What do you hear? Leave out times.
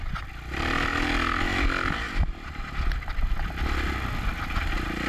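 Dirt bike engine revving up and falling back again and again as it is ridden hard along a rough trail, with rattling and clattering from the bike over bumps.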